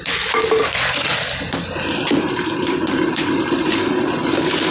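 Dry leaves crackling and popping as they catch fire in the firebox of a mud stove, with scattered sharp cracks over a hiss of burning that thickens after about two seconds as the embers flare into flame.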